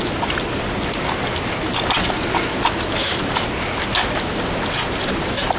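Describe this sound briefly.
A litter of 16-day-old Cardigan Welsh Corgi puppies eating their first meal from a shared round bowl: irregular wet smacking, lapping and small clicks as they nuzzle at the food.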